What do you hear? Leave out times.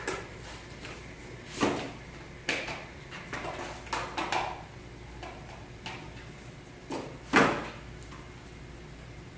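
Irregular scrapes and knocks of a shallow cardboard box on a concrete floor as a cat moves about inside it.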